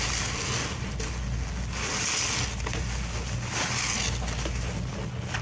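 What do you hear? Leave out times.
Soapy horse sponges being squeezed over a basin of sudsy water.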